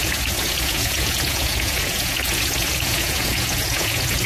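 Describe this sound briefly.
Cornmeal-coated catfish fillets frying in hot canola oil in a skillet: a steady sizzle thick with fine crackling pops.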